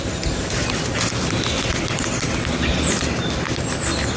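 Newspaper crackling and rustling in irregular little clicks as it is rolled by hand into a small tube. A few faint, brief high bird chirps sound in the background.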